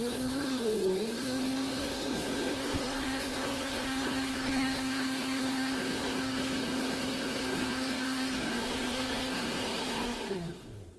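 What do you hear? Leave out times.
Bajaj mixer grinder with a steel jar grinding dry ingredients to powder.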